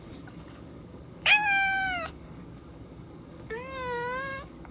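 Tabby cat meowing twice: a loud, high meow about one and a half seconds in, then a softer, lower, wavering meow near the end.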